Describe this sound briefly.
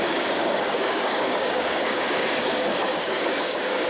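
A long freight train's cars rolling past: a steady rumble and rattle of wheels on rail, with a thin steady squeal from the wheels through it and a few faint clicks.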